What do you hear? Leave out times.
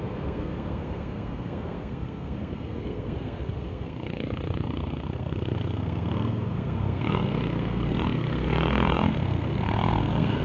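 Honda RS 125 Fi's single-cylinder four-stroke engine running under way, freshly tuned, with wind and road noise.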